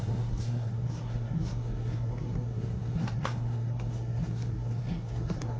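Trading cards being flipped through by hand: a few faint, scattered card-edge ticks and rustles over a steady low hum.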